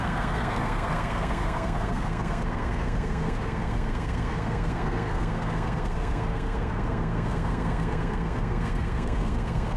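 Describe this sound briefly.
1965 Porsche 356C's air-cooled 1600 SC flat-four running steadily at freeway cruising speed, heard from inside the cabin together with tyre and wind noise.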